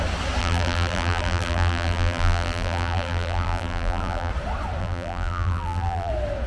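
Emergency vehicle siren in a fast yelp, its pitch sweeping rapidly up and down. It ends in one long falling sweep near the end. A steady low traffic rumble runs underneath.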